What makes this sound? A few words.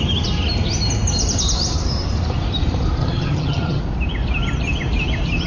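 birds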